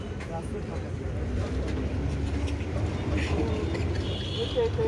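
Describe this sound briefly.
Steady low rumble of a moving city bus's engine and road noise heard from inside the cabin.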